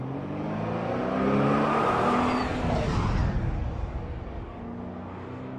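A car engine revving and passing by, with a rush of tire and air noise that peaks about one and a half seconds in and then fades away.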